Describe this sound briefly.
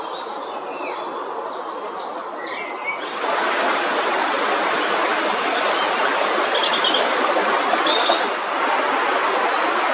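Small birds singing and calling, many quick high notes, over a quiet background.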